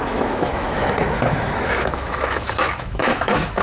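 Skateboard wheels rolling over a concrete sidewalk with a steady grinding hiss, broken by several sharp board clacks, most of them bunched together near the end.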